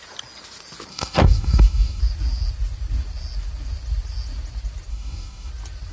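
Wind buffeting the camera's microphone: two loud gusts about one and a half seconds in, then a steady low rumble.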